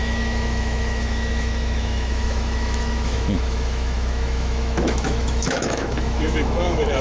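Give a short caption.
A vehicle engine idling steadily close by.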